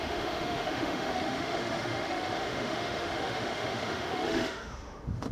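Countertop food processor blending hummus: the motor runs steadily for nearly five seconds, then is switched off and winds down with a falling whine. A few plastic knocks follow as the lid is taken off the jar.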